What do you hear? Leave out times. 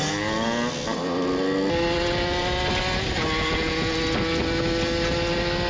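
Several 50cc two-stroke supermotard engines revving at different pitches as the bikes pull away together.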